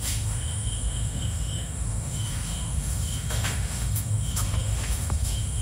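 Insects chirping: a steady high-pitched drone with a lower, pulsing trill that comes and goes every half second or so, over a low rumble and a few faint clicks.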